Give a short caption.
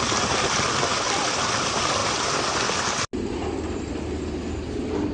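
Water gushing from a large pipe outlet onto the ground, a steady rushing noise.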